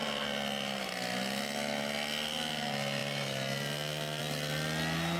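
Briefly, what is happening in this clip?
Radio-controlled aerobatic model plane's engine running hard, its pitch wavering up and down as the throttle is worked to hold the plane hanging nose-up on its propeller.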